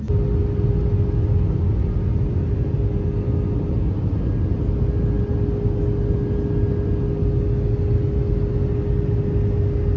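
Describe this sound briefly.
Airliner cabin noise: the steady low rumble of the jet engines and airflow, heard in two clips.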